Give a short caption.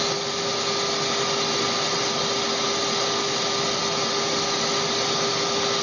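Delta wood lathe running steadily with a constant motor hum and whine.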